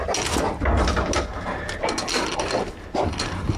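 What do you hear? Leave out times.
Two dogs play-fighting: a Cane Corso mouthing a German Shepherd, with low growls and grumbles, snuffling and mouth noises. Irregular clicks and jingles from the metal chain and collar hardware run through it.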